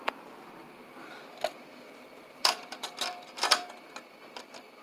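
Handling noise: a handful of sharp plastic clicks and taps, scattered irregularly over a few seconds, with the thickest cluster near the middle.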